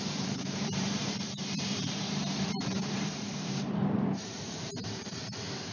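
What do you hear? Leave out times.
Gravity-feed compressed-air paint spray gun hissing steadily as paint is sprayed, breaking off briefly a few times, over a low steady hum.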